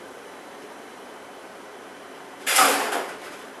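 Glass canning jar going down into a stockpot of boiling water: a steady faint hiss, then a brief loud scraping clatter about two and a half seconds in as the jar meets the pot.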